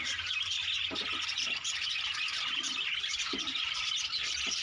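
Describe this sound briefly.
A flock of budgerigars chattering continuously, a dense, unbroken mix of many high chirps and squawks.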